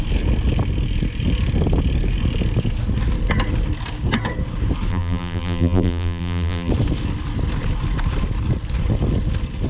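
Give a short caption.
Wind buffeting the microphone of a mountain bike ride, with the bike rattling over a dirt trail and scattered knocks from bumps.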